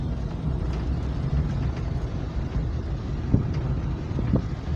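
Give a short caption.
Car horn sounding at one steady pitch: three short honks.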